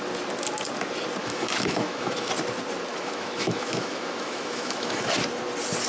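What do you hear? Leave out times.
Utility knife cutting plastic packing straps and slitting a cardboard box, with irregular sharp snaps and clicks and handling of the cardboard, over a faint steady hum.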